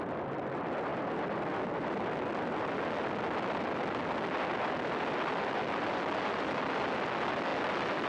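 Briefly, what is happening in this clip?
Race car at speed heard from an onboard camera: a dense, loud blend of engine and wind noise.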